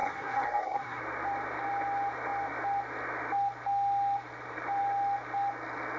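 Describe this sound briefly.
Slow Morse code (CW) from an experimental HF propagation-test beacon, heard through a shortwave receiver as a single mid-pitched tone keyed on and off at about 9 words per minute over band static.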